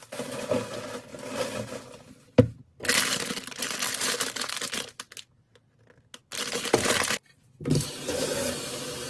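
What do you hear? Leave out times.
Plastic noodle packaging crinkling and tearing in sharp, irregular rustles as a bag of Nongshim buckwheat soba dry noodles is handled and opened.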